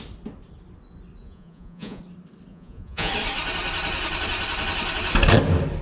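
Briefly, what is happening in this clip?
1970 Dodge Challenger's 440 V8 being cold-started.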